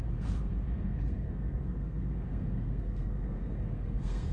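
Steady low rumble of a spaceship interior's ambient hum, with two short hisses, one about half a second in and one near the end.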